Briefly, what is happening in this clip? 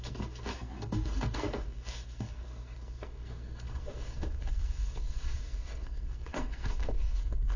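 Cardboard trading-card boxes being handled on a tabletop: sliding, rubbing and knocking against the table and each other, with scattered clicks and rustles and a few louder knocks. A steady low hum runs underneath.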